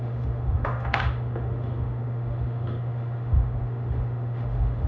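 Two sharp clinks or knocks of bar tools and glassware about half a second in, then a few faint knife taps on a cutting board near the end as an orange wheel is cut for a garnish, over a steady low hum.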